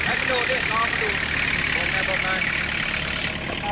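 A vehicle's engine running steadily while driving, under constant road noise, with short scattered bits of a voice over it.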